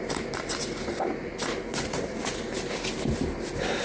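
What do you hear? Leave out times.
Tarot cards being shuffled and handled: scattered soft card flicks and snaps.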